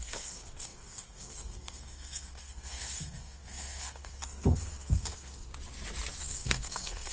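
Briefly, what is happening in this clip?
Paper rustling and soft flicks and taps as hands turn the thick, stuffed pages of a handmade junk journal and lift its tucked cards and flaps.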